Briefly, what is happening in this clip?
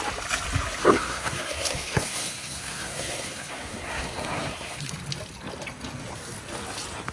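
Elephants drinking at the water's edge: water sloshing, splashing and trickling, with a few sharp knocks.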